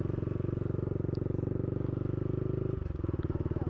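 Modified Yamaha MT-15's single-cylinder engine running at steady throttle, heard from the rider's seat. About three seconds in the throttle eases and the engine note drops.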